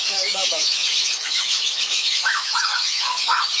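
Caged birds chattering continuously, with a quick run of short high squeaks about two and a half seconds in. A brief voice-like sound is heard right at the start.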